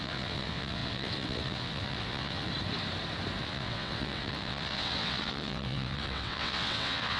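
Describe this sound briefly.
Street traffic noise from a group of motorcycles running on the road, with wind buffeting the microphone.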